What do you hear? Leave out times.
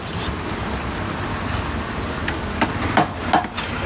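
Hammer knocking nails through the rubber floor of a tire tub: about fifteen sharp, separate blows at uneven intervals, over a steady background noise.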